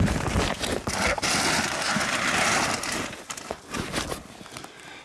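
Rustling and clattering of gear being handled and rummaged through, with many small knocks and a stretch of dense rustling in the middle, dying down near the end.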